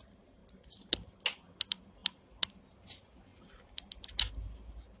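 Sharp, irregular clicks and knocks inside a Hong Kong double-decker tram's driver's end as it runs slowly. They come singly and in quick pairs, with a short low rumble near the end.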